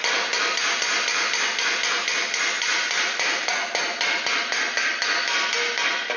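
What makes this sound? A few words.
hammer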